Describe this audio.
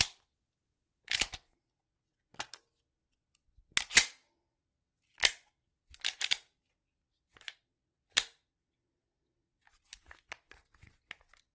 Taurus G2c Misc. Foley
Miscellaneous magazine release, reload, racking, and handling of my 9mm Taurus G2c. Multi-purpose. Recorded indoors using a Blue-Yeti microphone. Cleaned in Audacity.
9mm, action, firearm, foley, game, glock, gun, handgun, handle, handling, metal, military, misc, miscellaneous, pistol, police, rack, racking, reload, shooter, slide, Taurus, war, weapon